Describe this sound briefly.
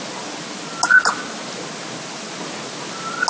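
A few computer mouse clicks and keyboard keystrokes, scattered and some in quick pairs.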